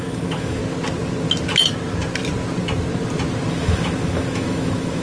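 Soft scattered clicks and ticks as a kerosene lantern's wick is lit with a long-nosed utility lighter and the glass chimney is handled, with one sharper click nearly two seconds in. A steady low hum runs underneath.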